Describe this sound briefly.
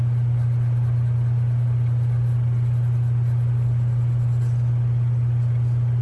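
A steady low hum, with the faint scratch of a colored pencil shading on paper.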